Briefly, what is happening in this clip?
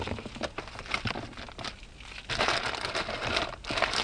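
Packaging crinkling and rustling as boxed accessories are handled and unpacked, in several uneven bursts with small clicks and taps between them.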